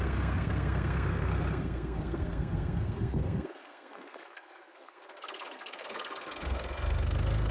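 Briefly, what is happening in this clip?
Restored Ford 3600 tractor's three-cylinder engine running steadily as the tractor drives along the road.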